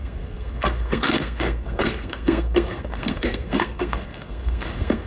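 Soft pink slime squeezed and folded by hand, giving off irregular sticky clicks and crackling pops, about one or two a second.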